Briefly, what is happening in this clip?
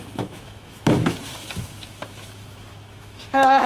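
Hockey stick striking a heavy-duty plastic trash can.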